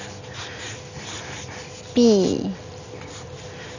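Pencils scratching softly on paper during freehand sketching, with one short spoken syllable about two seconds in.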